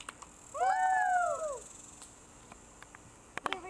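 A girl's high-pitched squeal, one call of about a second that rises and then falls in pitch, starting about a second in, over scattered light clicks and taps. Another short burst of voice comes near the end.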